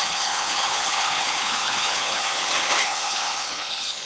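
A high-speed power tool running steadily with a high whine, a short knock about three seconds in, then released and spinning down, its whine falling and fading.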